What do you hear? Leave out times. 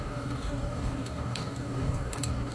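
Light clicks and clinks of a black plastic lightstick end cap and a thin bent metal wire being handled as a wrist strap is threaded through the cap, over a steady hum.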